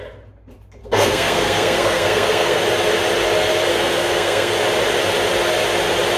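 A short noise near the start, then about a second in, a countertop blender switches on and runs loud and steady at full speed, blending fruit and water into a smoothie.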